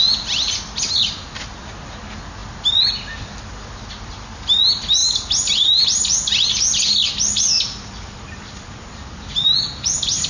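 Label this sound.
bird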